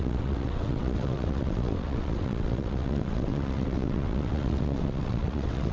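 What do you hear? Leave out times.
Steady rushing noise of a car driving on a wet road in heavy rain, heaviest in the low end, with wind buffeting the microphone.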